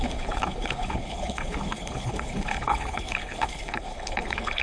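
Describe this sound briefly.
Underwater ambience on a reef dive: a steady watery hiss scattered with small crackling clicks.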